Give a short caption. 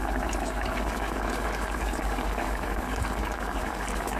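Water at a steady rolling boil in a small electric pot, with a block of instant noodles softening in it: an even bubbling with occasional faint ticks.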